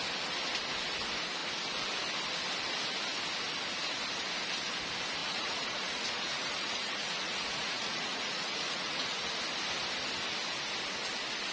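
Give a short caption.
Heavy rain pouring steadily onto a wet street, an even hiss that holds unchanged throughout.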